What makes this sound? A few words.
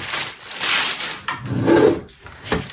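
packaging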